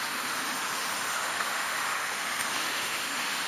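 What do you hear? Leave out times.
HO-scale model train rolling along the track, heard from a camera car riding on it.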